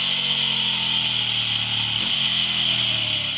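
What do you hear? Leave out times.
Ducati Scrambler 800's air-cooled L-twin engine running through a MIVV GP slip-on exhaust, a steady note whose pitch slowly falls, with a strong hiss over it.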